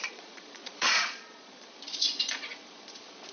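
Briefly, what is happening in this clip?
Sheet-metal machine guards clanging into a steel skip bin as they are thrown in one after another.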